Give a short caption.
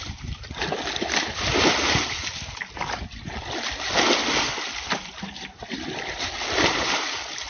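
Muddy pond water being bailed out with a plastic bucket.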